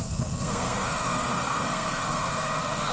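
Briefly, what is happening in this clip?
Gas hissing from an open backpacking canister stove valve.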